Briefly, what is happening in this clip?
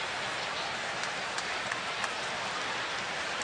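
Steady murmur of a ballpark crowd.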